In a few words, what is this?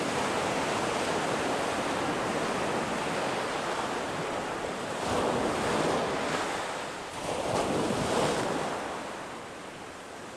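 ocean waves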